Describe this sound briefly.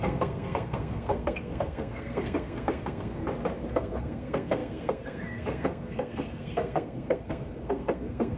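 Ex-Keio commuter train car (built 1964) pulling away and gathering speed.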